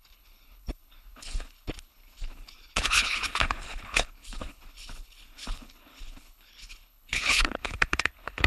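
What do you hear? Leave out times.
Footsteps crunching through dry leaf litter and twigs on the forest floor, with brush scraping past, in three loud spells.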